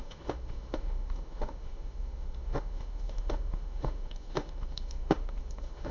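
Close-miked chewing of a bar of black slate clay, softened by soaking in boiling water: crisp crunches and moist chewing, one about every half second to a second.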